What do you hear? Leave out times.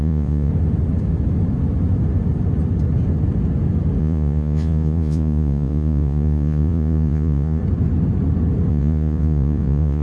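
Steady low roar of an Airbus A320's engines and rushing air, heard from inside the cabin during the climb.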